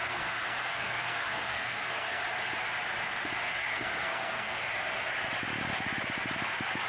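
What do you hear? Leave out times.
HO scale model trains running on the track: a steady whirring hiss from the small motors and metal wheels on the rails.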